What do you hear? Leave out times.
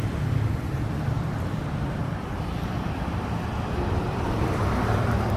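Road traffic.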